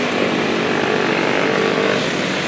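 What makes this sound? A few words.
motorcycle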